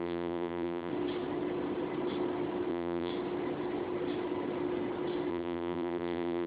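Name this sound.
background hum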